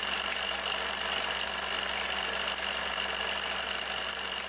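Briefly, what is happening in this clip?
Jensen No. 5 toy steam engine running steadily, driving the model workshop's line shafts, belts and pulleys.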